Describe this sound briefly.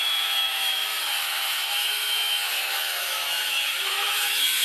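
Makita XAG12 36-volt (2×18 V) brushless cordless 7-inch angle grinder with an abrasive cut-off wheel cutting through a steel Y-post: a steady motor whine over the harsh grinding of the wheel in the steel. The pitch sags and recovers as the load changes.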